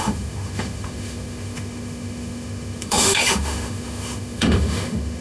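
Metal spoon knocking and scraping against a stainless steel pot while a paste is spooned out and spread in a layer over rice: a few separate clinks, two close together about three seconds in and another about a second and a half later.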